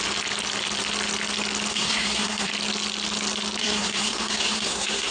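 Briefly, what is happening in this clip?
Breaded ground-beef patties shallow-frying in hot oil in a frying pan: a steady, dense sizzle full of small crackles and pops, with a steady low hum underneath.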